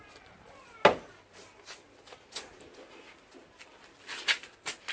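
Scattered light knocks and clicks of a snorkel body being handled and fitted against the side of a ute, with one sharp click about a second in and a cluster of knocks near the end.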